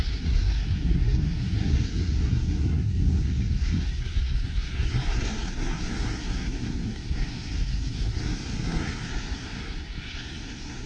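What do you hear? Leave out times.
Wind buffeting an action camera's microphone over the steady hiss and scrape of skis sliding on packed snow.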